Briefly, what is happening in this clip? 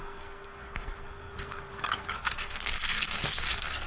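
Red foil wrapper of a Bowman Jumbo baseball card pack being torn open and crinkled, in several rustling bursts.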